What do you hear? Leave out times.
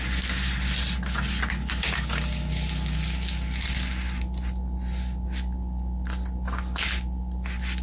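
Vinyl decal and transfer paper handled by hand: scattered rubbing and peeling noises as the transfer paper is laid on and smoothed down.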